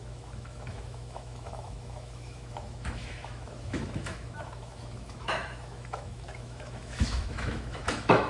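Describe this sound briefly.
Two basset hounds eating from stainless steel bowls.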